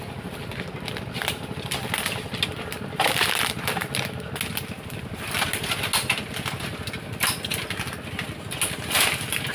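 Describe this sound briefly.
Dry bamboo stems and brush rustling and cracking in irregular bursts as someone pushes through and pulls at a tangled thicket.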